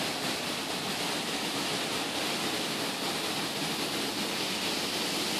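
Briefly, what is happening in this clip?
Waterfall pouring into a pool, with water rushing over rocks: a steady, even rush of water.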